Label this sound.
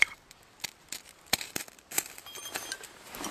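knife on wood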